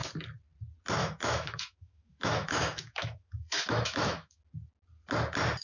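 Mallet striking a wood chisel in quick, uneven blows, about two to three half a second in small groups, each a sharp knock as the chisel chops waste wood out of a guitar body's control cavity.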